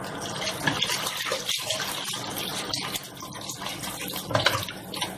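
Water poured from a plastic jug over grated potato in a plastic colander, splashing and draining through the holes as the shreds are rinsed a second time to wash off their starch.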